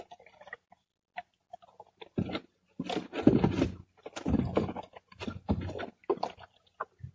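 Irregular crunching and clicking from hands preparing hermit crab bait, the busiest and loudest stretch in the middle.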